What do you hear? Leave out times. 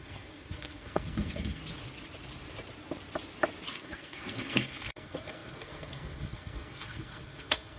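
Water splashing and trickling.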